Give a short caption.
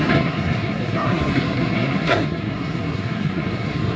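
Kobelco hydraulic excavators working at canal dredging: a steady diesel engine rumble.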